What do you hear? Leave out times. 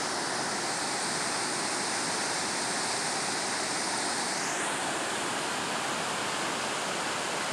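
A rain-swollen mountain river in flood, pouring over a rocky waterfall as churning whitewater: a loud, steady rush of falling water.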